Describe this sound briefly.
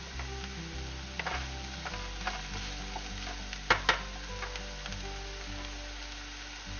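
Chopped onions and garlic sizzling steadily in hot oil in a nonstick frying pan as they are sautéed towards golden brown. A wooden spatula stirring them scrapes and taps against the pan now and then.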